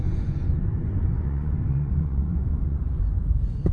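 Steady low rumble of a car driving, heard from inside the cabin, with a single short click near the end.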